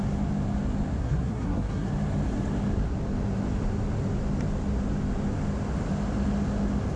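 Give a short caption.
A loud, steady mechanical drone with a constant low hum, from running machinery.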